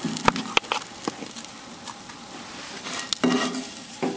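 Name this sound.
frying food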